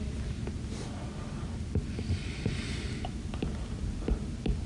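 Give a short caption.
Stylus tapping and drawing on a tablet screen: a string of faint sharp taps.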